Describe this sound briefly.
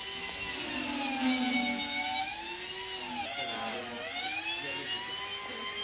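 Handheld electric grinder carving ice, a high whirring whine.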